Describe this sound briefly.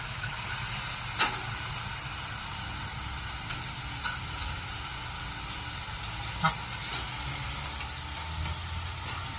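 Diesel engines of six-wheel dump trucks running as they drive past: a steady low rumble.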